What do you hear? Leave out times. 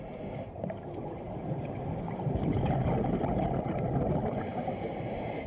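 Muffled underwater noise picked up through a camera housing.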